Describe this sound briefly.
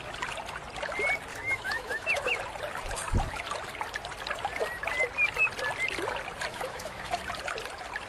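Stream water running steadily.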